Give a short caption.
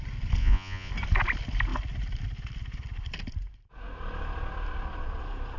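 A 2014 Sherco 300 SE-R two-stroke dirt bike crashing off a trail edge and sliding down a steep, rocky, brushy hillside: engine noise mixed with scraping and grinding through dirt and branches. Several sharp knocks sound as the bike and rider hit the ground.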